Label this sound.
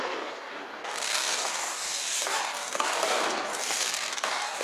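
fireworks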